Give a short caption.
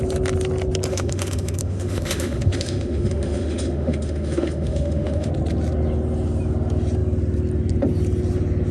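A motor running steadily.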